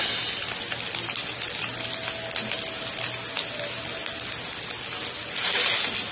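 Embutido slices and milkfish frying in oil in a grill pan: a steady sizzle with scattered small pops and crackles, growing louder near the end as tongs turn the pieces.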